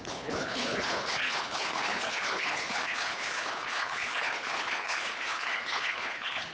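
Audience applauding: dense, steady clapping that builds in the first half-second and thins out near the end.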